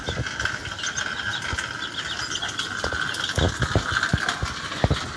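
Soft rustling and handling noises of tissue paper wrapped around a small body, with a few soft knocks, over a steady faint high-pitched background tone.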